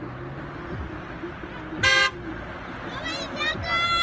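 Car horns tooting as a convoy of cars drives past over a steady engine and road rumble: one short blast about halfway through, then a second, higher-pitched toot at the end.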